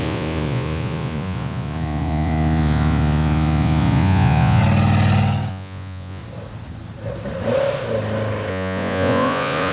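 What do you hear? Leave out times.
Engines of several performance vehicles in turn.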